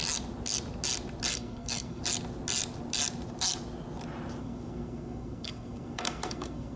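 Hand socket ratchet clicking as nuts are tightened down: about nine even strokes at a little over two a second, a pause, then a quick cluster of clicks and one more near the end.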